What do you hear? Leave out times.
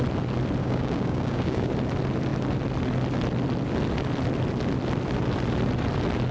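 FPV drone's electric motors and propellers running steadily: a constant hum with overtones over a rushing hiss of air on the microphone.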